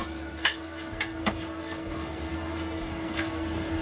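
A metal spatula scraping and tapping against a ZWILLING Nova Plus stainless wok as it tosses a dry, crumbly fried-garlic and breadcrumb mixture, with several sharp scrapes and clicks over a steady hum.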